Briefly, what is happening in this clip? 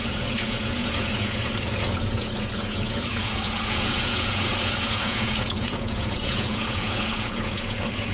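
Kitchen tap running steadily, water pouring onto cupped hands and into a stainless steel sink. The splashing brightens now and then as a white Java sparrow bathing under the stream flutters its wings.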